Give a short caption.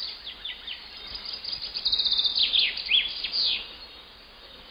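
Birds chirping faintly.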